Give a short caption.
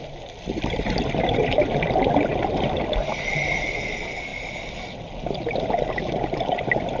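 Scuba diver breathing through a regulator underwater: a hiss on each inhale.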